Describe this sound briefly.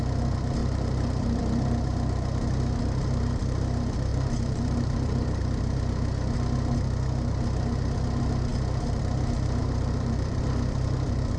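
Allis-Chalmers Model U tractor's four-cylinder engine running steadily while under way, a constant low drone.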